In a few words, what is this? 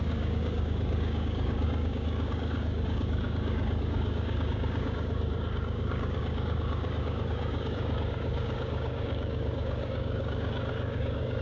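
diesel locomotive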